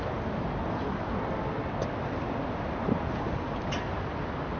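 Steady rumble of vehicle engines and traffic, with a few brief faint ticks.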